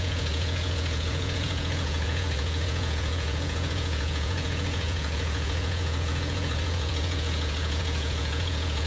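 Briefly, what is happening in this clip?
Datsun Z's L-series inline-six engine idling steadily.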